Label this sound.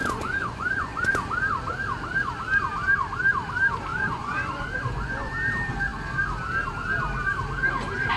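siren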